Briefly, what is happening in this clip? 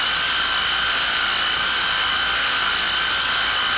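DeWalt DCF890 cordless impact wrench hammering without a break as it drives a long lag screw into a wood stump under heavy load.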